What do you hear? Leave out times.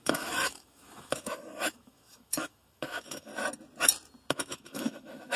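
A table knife pushes small round plastic Lego pieces across a plastic tray, one or a few at a time, as they are counted off. It makes about a dozen short, irregular scrapes and clicks.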